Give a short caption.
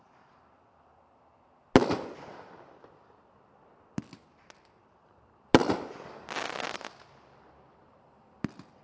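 Six-shot 'U.S. Power' consumer fireworks cake firing its shells one by one.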